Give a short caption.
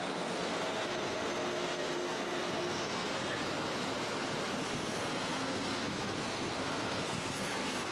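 Ten-car Kintetsu electric train of 8400 and 1233 series cars running close past at a station approach. The wheels rumble on the rails under a motor whine that falls in pitch as the train slows, going loud suddenly as the front reaches the spot.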